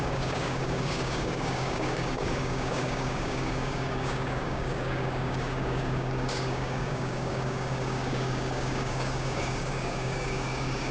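Steady hum of commercial kitchen equipment, with light rustling and clicks as chicken is tossed by hand in breading. Near the end a soft hiss joins in as the chicken pressure fryer vents steam.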